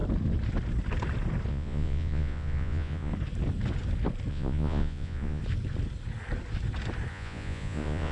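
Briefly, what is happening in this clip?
Wind buffeting the camera microphone over the rumble of a mountain bike's tyres rolling fast down a dirt trail, with many short knocks and rattles from the bike over bumps.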